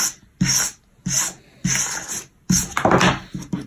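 A small hand brush drawn repeatedly through rooted alpaca fibre, about five scratchy strokes, the one near the end the loudest.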